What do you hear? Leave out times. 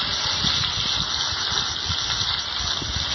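Sliced bitter gourd frying in hot mustard oil in a pan: a steady sizzle with a continuous light crackle.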